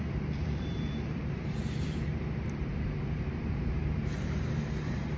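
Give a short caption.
Steady low mechanical hum holding several fixed low pitches, like a motor running nearby. Over it come soft breathy hisses of a person drawing on a joint and breathing out smoke.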